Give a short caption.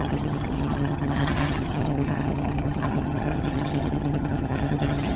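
A small sailboat's engine idling steadily while she sails in light air, a low, even hum, with a light hiss of wind and water.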